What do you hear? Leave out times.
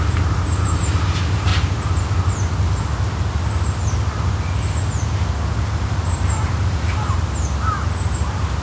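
Wild birds calling: many short, very high, thin chirps throughout, with clusters of lower chirping calls between them.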